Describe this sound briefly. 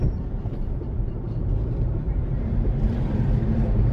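Steady low engine and road rumble of a car driving slowly.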